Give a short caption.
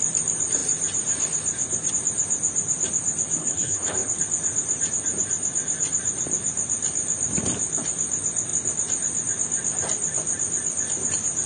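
Crickets trilling nonstop at a high pitch, two close pitches at once, with a few faint knocks and scrapes underneath.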